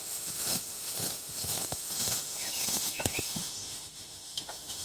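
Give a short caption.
Green grass being cut by hand: rustling of stalks and many small crisp snips and snaps as handfuls are gathered and cut, fairly faint.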